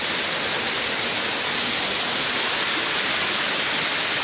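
Water-wall fountain: water cascading down a textured stone wall, a steady, loud rush of falling, splashing water.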